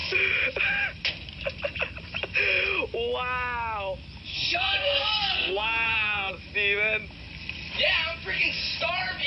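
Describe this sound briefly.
A boy shouting and screaming in a rage.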